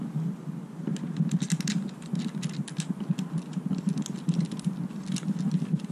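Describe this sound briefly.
Irregular small clicks, taps and rattles of handguard parts and their mounting hardware being handled and fitted onto a motorcycle handlebar, over a steady low hum.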